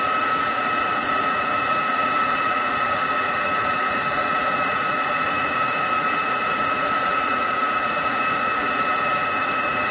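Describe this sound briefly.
Embossing heat gun running with a steady whine over its fan noise, melting embossing powder.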